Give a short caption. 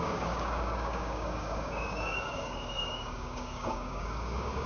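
Heavy diesel engine of a Sinomach wheel loader running as the loader pulls away from the dump truck after emptying its bucket, a steady low rumble.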